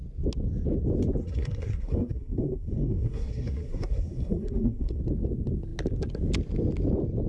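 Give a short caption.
Heavy wind rumbling on the microphone, with scattered sharp clicks over it as a hooked fish is cranked in on a baitcasting reel.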